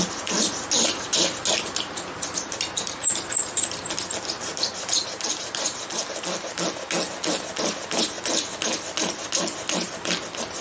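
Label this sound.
scraper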